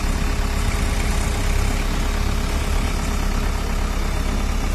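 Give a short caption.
JCB backhoe loader's diesel engine running steadily, with no change in speed.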